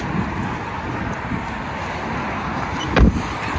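A car's rear passenger door being shut, one solid thud about three seconds in, over a low steady outdoor background noise.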